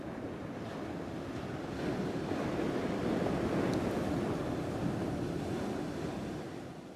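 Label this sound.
surf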